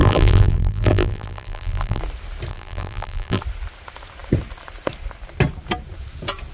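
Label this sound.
knocking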